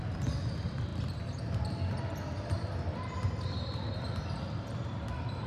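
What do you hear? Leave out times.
Many basketballs being dribbled at once on a hardwood gym floor, an overlapping, irregular run of bounces with no pause.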